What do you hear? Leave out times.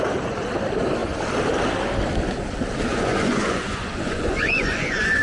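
Small sea waves breaking and washing up a sandy shore, with some wind.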